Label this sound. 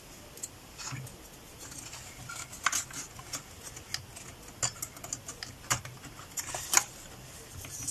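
wooden model parts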